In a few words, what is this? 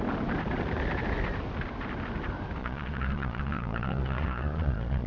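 wind noise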